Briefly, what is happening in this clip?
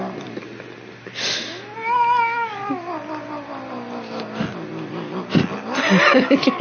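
Domestic cat yowling.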